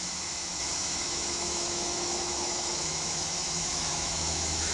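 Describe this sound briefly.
Cicada chorus.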